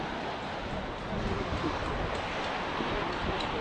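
Steady beach ambience: a hiss of small surf and wind on the microphone, with no distinct events.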